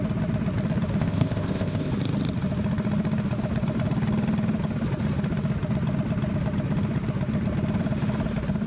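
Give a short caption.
Small single-cylinder mini bike engine running steadily at idle right under the camera, loud and even throughout.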